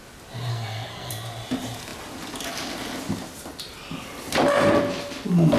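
A wooden dining chair dragged across the floor as it is pulled out and sat in: a short loud scrape with a squeal about four and a half seconds in, and a second, briefer scrape right at the end. Softer shuffling and handling sounds come before it.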